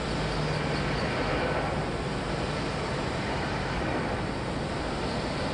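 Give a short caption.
Two coupled GWR Class 802 bi-mode express trains slowing into a station platform: a steady rumble of wheels and running gear.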